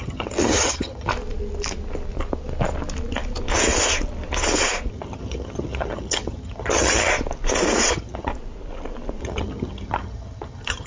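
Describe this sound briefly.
A person slurping and chewing spicy instant fire noodles.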